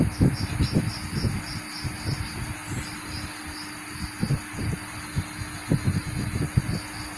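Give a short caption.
Irregular soft thumps and rustles of hands working satin ribbon close to the microphone, over a steady low hum.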